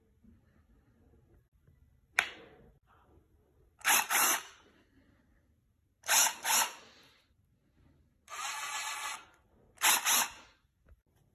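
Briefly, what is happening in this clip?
HART 20V cordless impact driver run unloaded in four short trigger pulls, its motor whirring up and stopping each time.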